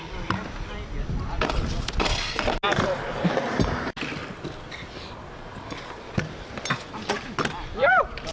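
Stunt scooter wheels rolling on a concrete skatepark surface, with several sharp clacks as the deck and wheels hit the ground. The sound breaks off abruptly twice where one clip cuts to the next.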